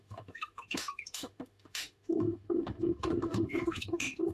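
Water sloshing and metal clinks in a stainless steel sink as boiled eggs are handled in cold water with a ladle. About halfway through comes a quick run of light taps, about four a second: a boiled egg's shell being tapped to crack it for peeling.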